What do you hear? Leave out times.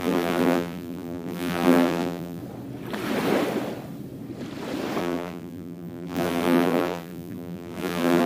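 Damp feeder groundbait being mixed and kneaded by hand in a bucket.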